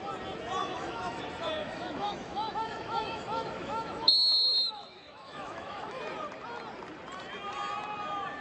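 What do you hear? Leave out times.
Arena crowd and coaches shouting and calling out during a wrestling match, many voices overlapping.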